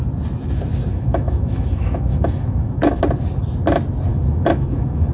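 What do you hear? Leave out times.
Sharp, irregular clicks and taps of hand tools and metal parts being handled at an outboard's gearcase as the lower drain plug is refitted after a gear-oil fill.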